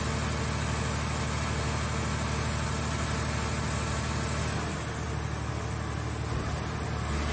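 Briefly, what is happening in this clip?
Car shell baler's hydraulic power unit running steadily with a deep, even hum.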